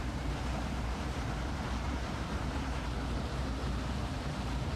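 Steady, loud rushing of water from a pump-station discharge spout falling onto the lake, with a low rumble under it and wind buffeting the microphone.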